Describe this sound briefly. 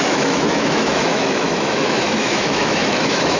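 Freight train cars rolling past at close range: a steady, loud rumble of steel wheels on rail, clacking over the rail joints.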